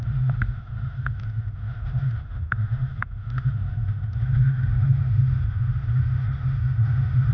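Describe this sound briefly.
Strong wind buffeting a GoPro Hero3's microphone.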